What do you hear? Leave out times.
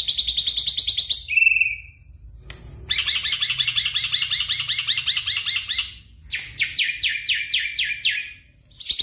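Black-winged myna (jalak putih) singing loudly.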